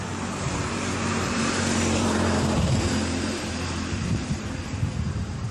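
A motor vehicle's engine hum and tyre noise swelling as it passes close, loudest about halfway through and then easing off, with a few sharp knocks near the end.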